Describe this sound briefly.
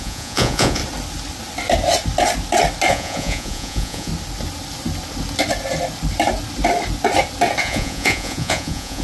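A metal spoon stirring diced potatoes in a frying pan, scraping and clinking against the pan in three short bouts with a few single knocks, over the low sizzle of the frying.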